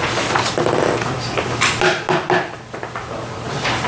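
A quick rattle of small clicks, then three sharp clicks or knocks in quick succession, over faint room noise.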